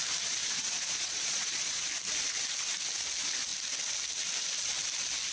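Heavy tropical rain pouring down, a steady hiss with no let-up.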